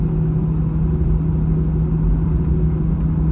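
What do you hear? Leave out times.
Airbus A321 cabin noise while taxiing after landing: a loud, steady low drone with a strong humming tone that holds the same pitch throughout.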